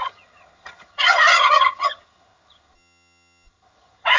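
A bird calling in loud rapid, rattling bursts about a second long. One call ends just after the start, another comes about a second in, and a third starts near the end.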